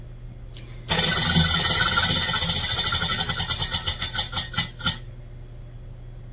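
Spinning prize wheel ratcheting: its rim pegs click rapidly against the pointer flapper, starting about half a second in, then the clicks slow and space out until the wheel comes to a stop about four and a half seconds in.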